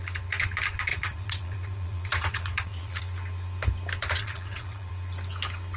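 Typing on a computer keyboard: key clicks in short bursts with brief pauses, over a steady low hum.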